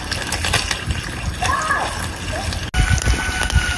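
Slices of meat frying in oil in a pan on a portable camp stove: a steady sizzle with scattered crackles and pops.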